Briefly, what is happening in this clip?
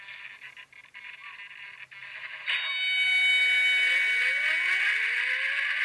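Blade Nano S3 micro RC helicopter's electric motor and rotor whining.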